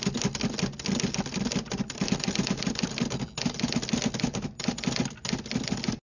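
Typewriter keys clacking in quick runs with a few short pauses, stopping near the end.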